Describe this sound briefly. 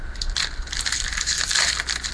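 Clear plastic trading-card pack wrapper crinkling and crackling as it is handled.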